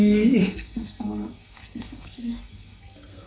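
A person's voice: a long, drawn-out exclamation in the first second, then a few short vocal sounds before the room goes quiet.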